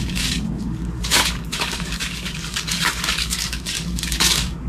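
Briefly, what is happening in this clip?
Small plastic bags of diamond-painting resin drills crinkling as they are picked up, shuffled and set down, in many short irregular rustles.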